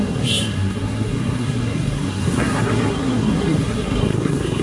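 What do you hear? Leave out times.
Dense road traffic heard from a scooter in a slow queue: vehicle engines running close by, with short horn beeps at intervals.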